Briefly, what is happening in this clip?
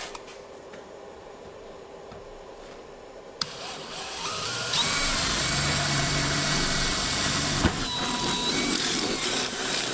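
DeWalt cordless drill boring a hole into a small metal cannon barrel.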